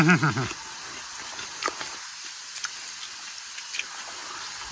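A brief wavering vocal sound in the first second. After it, quiet with a few faint clicks as food is picked up by hand.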